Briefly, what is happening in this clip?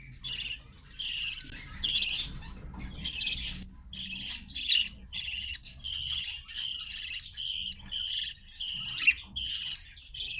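Budgerigars chirping in a cage.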